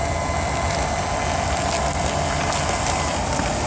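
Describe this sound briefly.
RC T-28 model airplane's motor whining steadily as the plane taxis along asphalt with its brake parachute trailing, over low wind rumble on the microphone.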